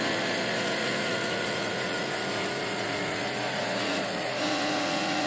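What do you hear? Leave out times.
DeLonghi EC-155 espresso machine's vibratory pump humming steadily as it pushes hot water through the coffee puck during a shot.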